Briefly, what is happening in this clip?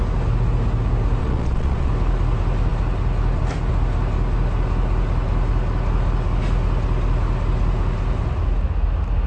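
Hymek diesel-hydraulic locomotive's Maybach engine running steadily close by with a deep, even throb.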